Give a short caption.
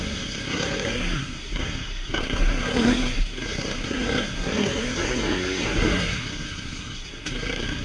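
Dirt bike engine revving up and down over and over while it is ridden, with short knocks and clatter from the bike over rough ground and brush.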